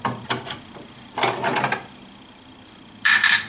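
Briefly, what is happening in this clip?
Screwdriver turning out the screws of a light-switch wall plate, with small clicks and scrapes of metal on metal and plastic.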